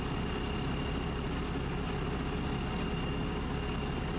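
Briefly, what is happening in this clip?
A heavy engine running steadily at constant speed, with a steady high-pitched whine over its low rumble.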